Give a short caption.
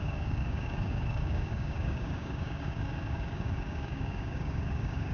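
Steady wind rush buffeting the microphone of a moving bicycle riding at about 30 km/h, heaviest in the low end.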